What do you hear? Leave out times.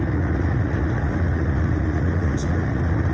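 Steady engine and road noise heard from inside a moving bus's cabin, an even low drone with a hum underneath.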